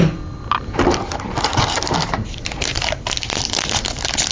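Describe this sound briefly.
A foil trading-card pack from a Rookies & Stars retail box being torn open and crinkled: a few sharp clicks.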